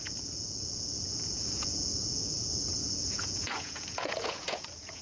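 Heavy Odenwolf machete swung in a static cut through two standing plastic water bottles: a quick cluster of sharp cracks and spatter about four seconds in. Insects chirr steadily at a high pitch throughout.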